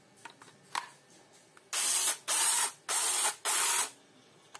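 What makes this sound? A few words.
rivet tool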